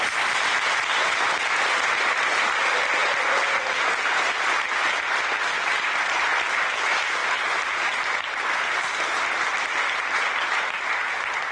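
Audience applauding steadily, a dense and even clapping throughout.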